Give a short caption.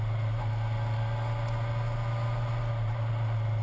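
Motorcycle engine heard close up from the bike, running steadily while riding, its note shifting down and back up with throttle through the bends.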